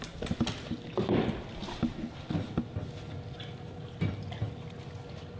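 A metal dog bowl clatters down on a tile floor about a second in, followed by scattered light clicks and taps.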